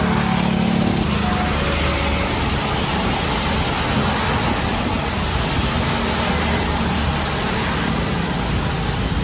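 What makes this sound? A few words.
traffic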